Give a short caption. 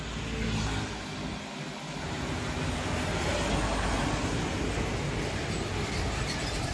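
Heavy trucks loaded with sugarcane driving past, their engines making a steady low rumble.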